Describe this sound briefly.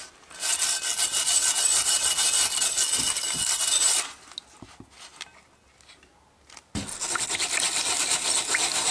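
Small wire brush scrubbing rust off an ornate cast-metal grinder frame in two long spells of rapid strokes. A few light clicks follow.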